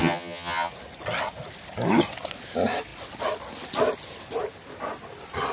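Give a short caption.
Two dogs play-fighting.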